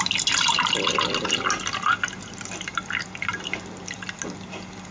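Water poured from a plastic jug into a cup, splashing steadily for about two seconds, then thinning to scattered drips and trickles.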